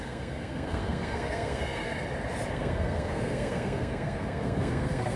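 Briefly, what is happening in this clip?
Double-stack container freight train rolling past at close range: a steady rumble of steel wheels on the rails.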